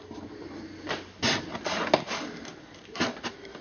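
Camera handling noise: a few scattered knocks and rubs as a handheld camera is moved about and positioned.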